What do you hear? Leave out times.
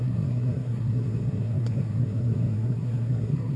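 Steady low rumble of a gas water heater's venting blower running ahead of ignition.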